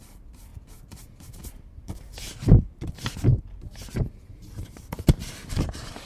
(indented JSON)
{
  "title": "Saint-Nazaire, France - Ecole d'Arts a drawing class",
  "date": "2015-11-17 20:26:00",
  "description": "Une séance de dessin, la préparation des outils de travail.",
  "latitude": "47.27",
  "longitude": "-2.21",
  "altitude": "13",
  "timezone": "Europe/Paris"
}